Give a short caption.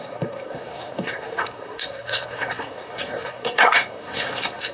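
Metal spoon scraping and tapping as Nutella is spread over puff pastry on a parchment-lined tray.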